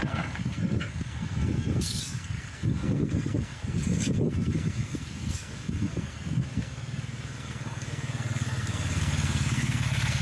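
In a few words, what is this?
motor vehicle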